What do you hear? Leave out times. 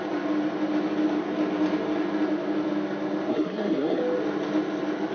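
McLaren MCL34's Renault E-Tech 19 turbocharged V6 hybrid power unit running steadily.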